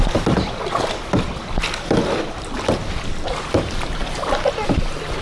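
Paddling a plastic kayak: irregular knocks of the paddles against the hull mixed with paddle strokes in the water, about one or two a second, over a low wind rumble on the microphone.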